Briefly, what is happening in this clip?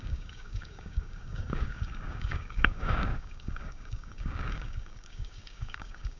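Hose water spraying onto a mountain bike frame and the camera's waterproof housing.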